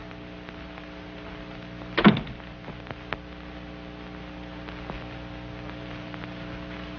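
Steady hum and faint clicks of an old film soundtrack, with a door shutting once about one and a half seconds in. No voice comes through.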